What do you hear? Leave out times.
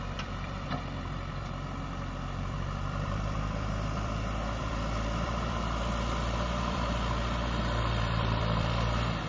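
JCB 3DX backhoe loader's diesel engine running as the machine drives and works its front loader bucket in soil.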